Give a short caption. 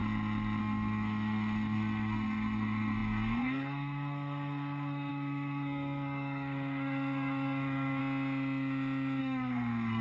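DLE 30 single-cylinder two-stroke gas engine and propeller of an RC DHC-2 Beaver floatplane in flight, heard from a camera mounted on the plane.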